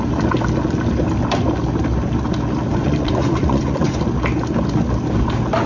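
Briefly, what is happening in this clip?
Sinigang broth with milkfish pieces boiling steadily in a stainless steel stockpot. A few sharp knocks of kitchen utensils cut through it.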